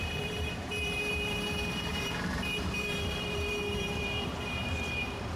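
Road traffic on a wet street: a low rumble of passing vehicles, with a steady high-pitched whine over it that breaks off briefly about half a second in and again midway.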